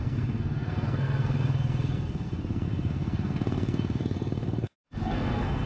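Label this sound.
motorcycle engine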